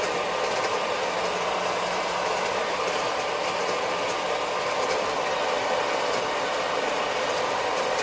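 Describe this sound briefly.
Kubota 75-horsepower tractor driving at road speed, heard from inside its cab: steady engine and drivetrain noise that holds the same level throughout.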